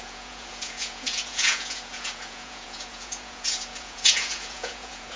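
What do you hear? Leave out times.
Dry onion skin crackling and rustling as an onion is peeled by hand, in irregular short scratchy bursts.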